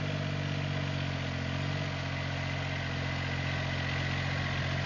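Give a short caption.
The engine of a Yanmar GP10 ten-row riding rice transplanter runs steadily as the machine works through a flooded paddy, growing louder as it comes closer. Its note steps up and down a few times.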